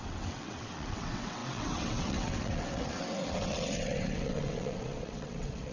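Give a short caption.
A car passing on the street.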